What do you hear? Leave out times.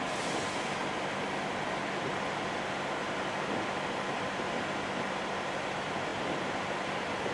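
Steady noise of idling diesel semi trucks around a truck-stop fuel island.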